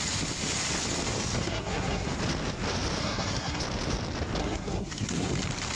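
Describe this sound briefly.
Wind rushing over the microphone of a camera carried by a moving skier, mixed with the steady scrape of skis on packed snow. The noise is loud and continuous.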